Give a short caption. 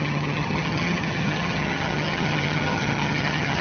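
Compact rice combine harvester running steadily while it harvests.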